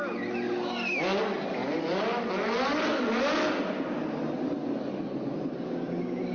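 Stunt motorcycle engine revving up and down over and over as the bike is held on one wheel, the revving loudest between about a half and three and a half seconds in.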